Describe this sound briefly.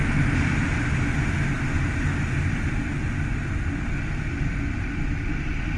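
A car driving steadily along a road: continuous engine and tyre noise, the engine pitch shifting only slightly.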